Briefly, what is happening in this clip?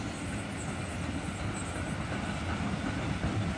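Heritage train drawing closer and passing nearby, its wheels clattering over the rail joints.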